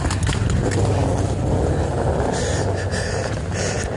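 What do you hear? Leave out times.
City street ambience: a steady low rumble of traffic and outdoor noise.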